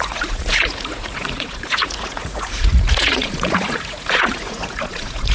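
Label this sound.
kayak paddle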